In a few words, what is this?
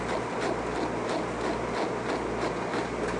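grooming brush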